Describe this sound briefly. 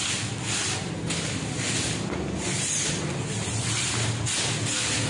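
Short-handled grass broom sweeping a marble floor.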